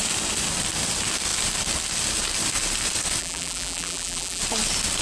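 Beef rump steak sizzling on a hot iron griddle plate: a steady frying hiss with scattered small crackles and pops.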